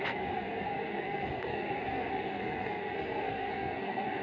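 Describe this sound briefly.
Steady, even background hiss and hum.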